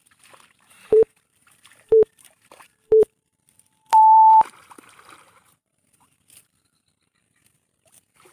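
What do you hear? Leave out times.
Countdown beeps.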